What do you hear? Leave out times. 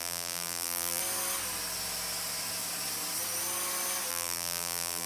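Air Hogs Vectron Wave toy flying saucer hovering, its small electric propeller motor whining steadily.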